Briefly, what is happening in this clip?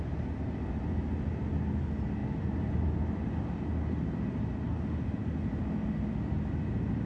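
Steady rumble of a passenger train in motion, heard from inside the carriage: a continuous low drone with a thin, faint steady whine above it.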